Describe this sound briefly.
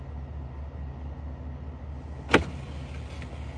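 Steady low hum of a vehicle's running engine heard from inside the cab.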